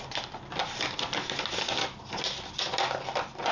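Folded slips of paper being unfolded and handled, giving irregular crisp rustles and crackles, with a sharp one at the start.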